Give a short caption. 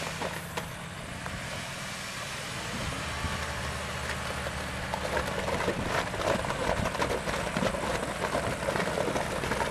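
John Deere tractor's diesel engine running steadily while its hydraulics raise a tipping trailer's body to dump wet sludge.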